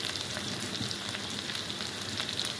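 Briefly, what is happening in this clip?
Sliced ivy gourd (kundru) frying in mustard oil in a pan: a steady sizzle with many small crackles.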